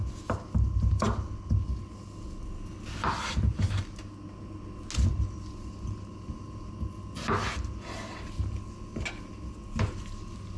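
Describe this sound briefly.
A knife peeling a raw potato over a wooden cutting board, with scattered short scrapes and taps.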